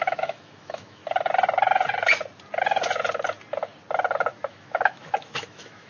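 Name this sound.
weasel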